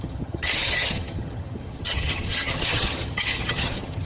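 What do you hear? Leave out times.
Soil being scooped and scraped with a metal digging tool.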